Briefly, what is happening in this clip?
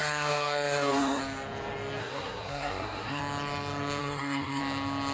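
Engine and propeller of a giant-scale radio-control model biplane in flight.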